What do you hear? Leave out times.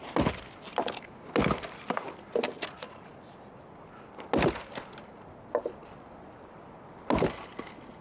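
An axe chopping into wood.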